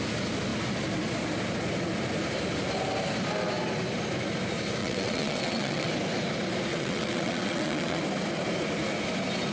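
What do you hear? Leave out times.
A train passing close by at slow speed.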